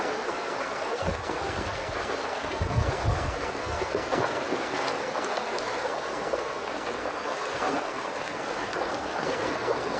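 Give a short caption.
Stream water rushing steadily through a breached beaver dam, with a few short low rumbles.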